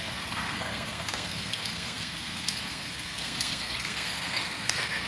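Heavy rain falling steadily on a wet, puddled concrete driveway and lawn, an even hiss with a few sharper drop ticks.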